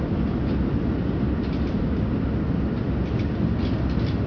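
Steady low rumble of airport terminal ambience, with faint intermittent rattling clicks from luggage trolleys being pushed across a tiled floor.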